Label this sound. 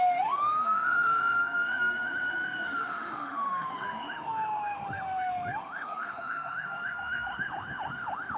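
siren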